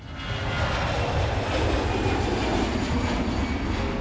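Jet aircraft engine noise, a steady rumble with a hiss on top, swelling in within the first half second.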